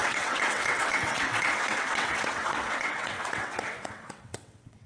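Audience applauding, with many individual hand claps standing out, dying away about four seconds in.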